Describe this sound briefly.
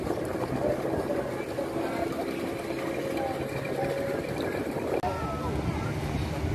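A boat engine running steadily, with people talking.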